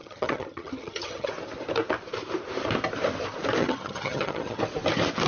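Cardboard box packaging being handled: a cardboard insert and plastic-wrapped contents lifted and shifted, with irregular rustling, scraping and tapping.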